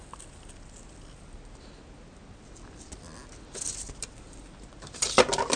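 Plastic model-kit sprues and packaging being handled: faint clicks and a short rustle about four seconds in, then louder rustling and crinkling near the end.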